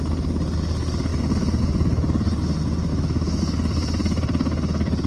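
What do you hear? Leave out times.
Helicopter running nearby: a steady, rapid thudding of the rotor with a high hiss or whine above it.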